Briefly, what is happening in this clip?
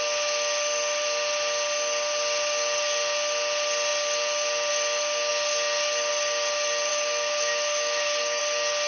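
Power tool running.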